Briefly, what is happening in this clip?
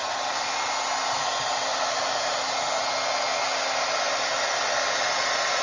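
Handheld hair dryer blowing a steady rush of air, aimed close at wet acrylic paint on a canvas.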